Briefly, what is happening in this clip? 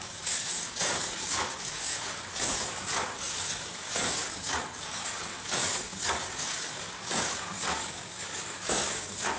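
Wire mesh welding machine running.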